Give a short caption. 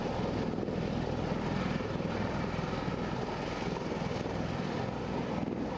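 MV-22 Osprey tiltrotor hovering low in helicopter mode, its two large proprotors and Rolls-Royce AE 1107C turboshaft engines running loud and steady.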